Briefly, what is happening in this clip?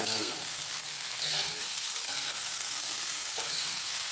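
Mantis shrimp and spice paste sizzling steadily in a hot wok, stirred with a metal spatula that clicks and scrapes against the pan.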